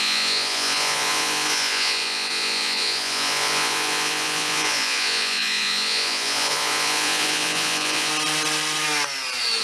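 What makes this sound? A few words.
angle grinder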